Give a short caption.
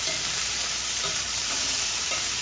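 Chicken tenders sizzling steadily in hot oil in a cast-iron skillet while being turned with metal tongs.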